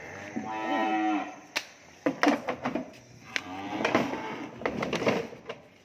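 A cow mooing: a long call about half a second in, then more calls, with a few sharp knocks in between.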